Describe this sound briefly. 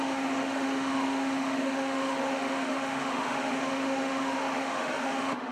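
Steady machinery hum from the heavy-lift vessel Pioneering Spirit.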